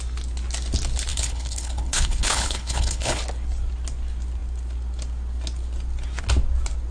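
Foil trading-card pack wrapper crinkling and tearing open, with cards sliding and rustling against each other in hand. The crinkling comes in clusters, loudest near the end.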